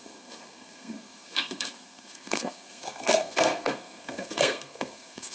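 Sharp plastic clicks and knocks, about half a dozen over a few seconds and loudest near the middle, as a spoon of ground coffee is tapped into a Shinestar drip coffee maker's filter basket and the hinged plastic lid over the filter is shut.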